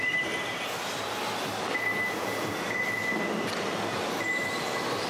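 Radio-controlled rally cars racing on a dirt track: a steady rush of tyres on dirt, with a thin high whine from the passing cars that comes and goes about four times, rising briefly near the start.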